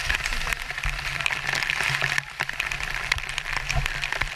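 Spray from Tumalog Falls showering down over the rocks in a steady hiss, with many sharp ticks of drops striking the camera close up.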